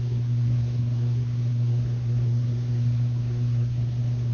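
A steady low electrical hum with a few fainter overtones above it.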